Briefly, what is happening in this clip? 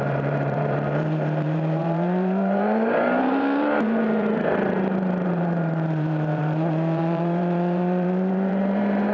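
Suzuki GSX-R600's inline-four engine heard from on board while riding, its revs rising and falling through the bends.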